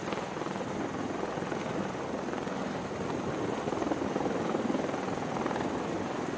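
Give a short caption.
V-22 Osprey tiltrotors running at close range as they hover and lift off.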